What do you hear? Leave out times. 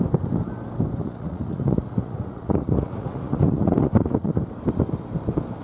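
Wind buffeting the microphone.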